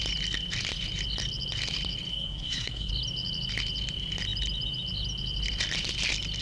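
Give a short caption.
A Central Asian tortoise biting and chewing plant shoots: irregular crisp crunches in clusters, over a steady high insect trill.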